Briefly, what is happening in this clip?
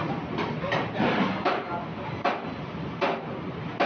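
Kitchen work noise.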